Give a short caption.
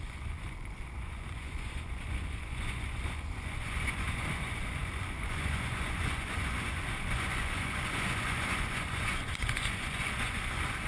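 Land sailer under way on a dry lake bed: its wheels rolling over the hard ground and wind on the microphone make a steady noise.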